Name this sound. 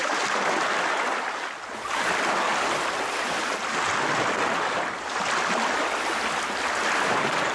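ocean waves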